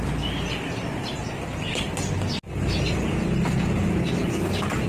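Birds chirping now and then over a low steady background hum, with a few faint clicks. The sound drops out for an instant about halfway through.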